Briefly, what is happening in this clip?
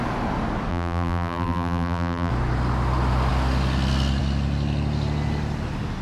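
Diesel semi-trucks passing on a highway over steady tyre and traffic noise.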